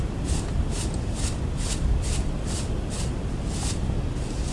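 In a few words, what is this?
broom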